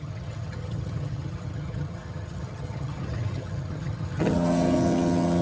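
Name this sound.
ship horn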